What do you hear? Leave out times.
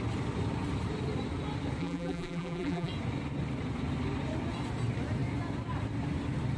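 Large truck engine idling steadily, under street traffic noise and scattered voices.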